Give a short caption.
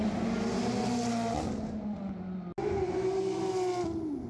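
Rally car engines running hard on a street stage, the revs falling and climbing again through gear changes. The sound cuts off abruptly a few times between passes.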